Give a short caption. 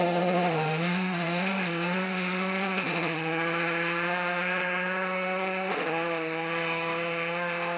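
Rally cars driven flat out on a gravel stage. An engine revs up.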